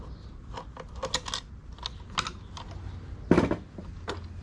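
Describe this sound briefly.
Metal parts of a sewing machine and hand tools clicking and knocking during disassembly. Light clicks are scattered throughout.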